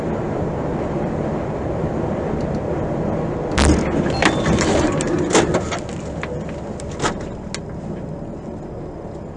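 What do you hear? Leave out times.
Steady engine and road noise inside a moving truck's cab.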